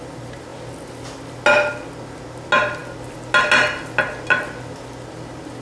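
Frying pan and spatula clinking against a plate while scrambled eggs are scooped out and served: six sharp clinks with a short ring, the last four coming quickly one after another.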